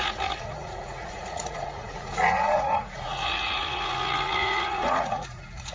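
Wild animal calls in a struggle between lions and African buffalo: several drawn-out cries over rough field noise, the loudest about two seconds in.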